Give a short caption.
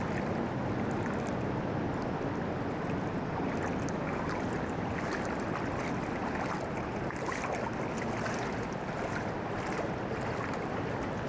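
Steady, loud rushing noise with no voices.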